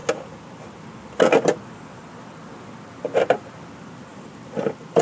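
A few short bursts of knocks and clicks with quiet between them, the loudest about one and a half seconds in: handling noise.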